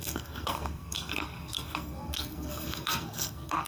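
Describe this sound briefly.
Pieces of baked clay pot crunched and chewed between the teeth: a continuous run of sharp, irregular crunches and clicks over a steady low hum.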